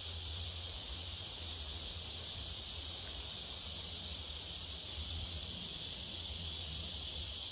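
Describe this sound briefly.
Steady, dense high-pitched chorus from the woods, which the uploader takes for tree frogs singing their rain songs, with a low rumble of wind coming and going underneath.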